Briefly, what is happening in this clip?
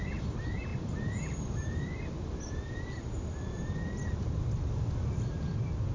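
White-tailed eagle calling.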